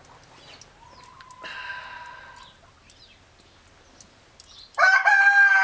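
Rooster crowing twice: a fainter crow from about a second in, then a loud, long crow starting near the end.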